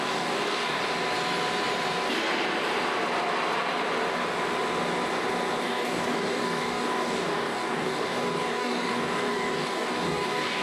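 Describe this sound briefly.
Large plate rolling machine running steadily as its rolls bend a thick steel plate: a constant industrial hum with a steady whine.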